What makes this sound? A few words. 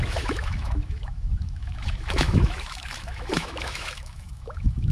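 fish splashing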